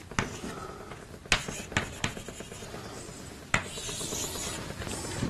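Chalk writing on a blackboard, faint: a series of short sharp taps and strokes, then a longer drawn stroke from about three and a half to four and a half seconds in.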